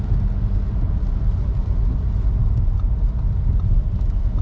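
Steady low rumble of road and engine noise inside a car cruising on a motorway.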